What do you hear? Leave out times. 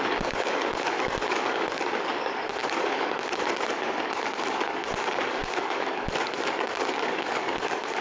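Fireworks going off in rapid succession.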